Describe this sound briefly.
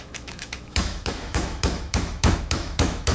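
Meat mallet pounding a raw chicken breast in a plastic bag on a wooden cutting board, flattening it.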